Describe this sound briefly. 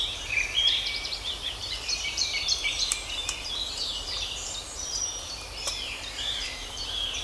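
Songbirds singing in the trees.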